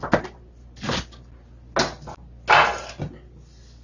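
A chef's knife chopping through garlic scapes onto a wooden cutting board: several sharp knocks at irregular spacing, a quick cluster at the start and then single chops, the loudest about two and a half seconds in.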